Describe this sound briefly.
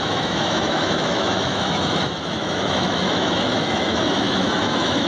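Double-stack intermodal freight cars rolling steadily past, a continuous noise of steel wheels running on the rails.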